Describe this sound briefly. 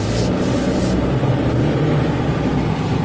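A Hyundai car's engine and tyre noise, heard from inside the cabin as it accelerates.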